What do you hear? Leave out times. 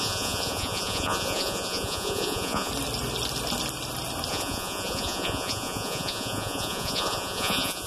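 Plantain slices frying in butter in a pan, with a steady sizzle. A few sharp clicks of the plastic spatula against the pan stand out.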